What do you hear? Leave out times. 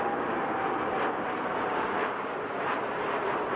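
Boeing 787-8 airliner climbing out after takeoff, its Rolls-Royce Trent 1000 engines giving a loud, steady jet roar. A whining tone in the roar slowly falls in pitch.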